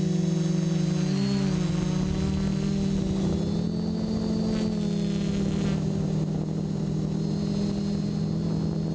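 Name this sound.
quadcopter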